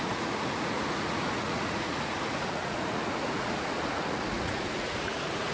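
Mountain stream running high after heavy typhoon rain, rushing and splashing over rocks in a steady, even rush.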